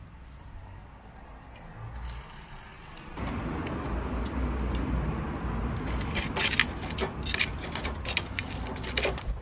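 Charcoal briquettes being handled with metal tongs and set onto a steel grill grate: a string of light clinks and scrapes over a steady rushing noise that gets louder about three seconds in.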